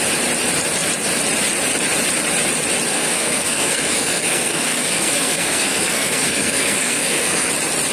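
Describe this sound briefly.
Heavy rain pouring down steadily, a dense even hiss with no letup.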